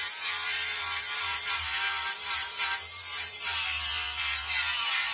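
Mastercraft cordless angle grinder running steadily with its disc ground against the steel mower deck, a loud, even high whir.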